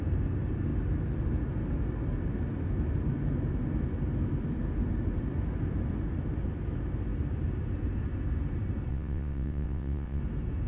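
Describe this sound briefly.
Airbus A320 jet engine and airflow noise heard inside the cabin in flight shortly after takeoff: a steady low rumble with faint steady whining tones above it.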